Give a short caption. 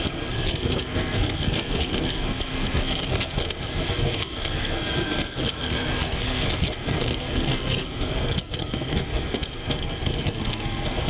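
Moto Guzzi Stelvio's V-twin engine running at road speed with heavy wind rush on the bike-mounted microphone, the engine note rising and falling with the throttle through the bends.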